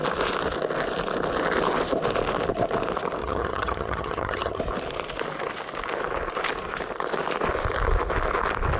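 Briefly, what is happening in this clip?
Onewheel Pint's tyre rolling over a dirt and gravel trail: a steady crunching, scraping hiss.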